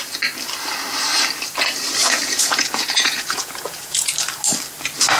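Close-up chewing of a mouthful of crusty baguette dipped in creamy meat salad, with irregular sharp clicks throughout.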